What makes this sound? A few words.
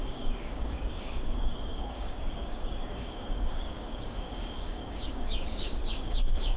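bird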